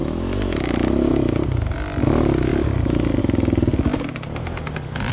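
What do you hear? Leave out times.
Enduro dirt bike engine heard from the rider's helmet, revving up and falling back over and over as the throttle is worked on a rough trail, with frequent short knocks and clatter.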